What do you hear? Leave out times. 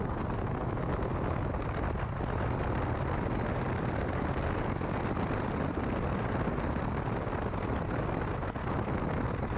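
2006 Mini Cooper S being driven: steady engine hum and road noise, with wind rushing over the microphone.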